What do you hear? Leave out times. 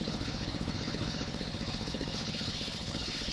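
Engine-driven table circular saw ripping a coconut-wood plank. The engine runs steadily underneath, while the blade's high scream swells and eases several times as the wood is pushed through the cut.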